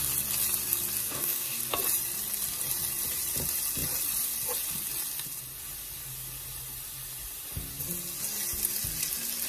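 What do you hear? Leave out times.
Chopped onion, garlic and ginger sizzling in oil in a frying pan, stirred with a wooden spoon that scrapes and knocks now and then.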